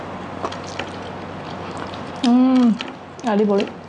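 A woman eating by hand makes two short, closed-mouth "mmm" hums of relish, each about half a second long, the second wavering in pitch. Before them, faint clicks of chewing over a steady hiss.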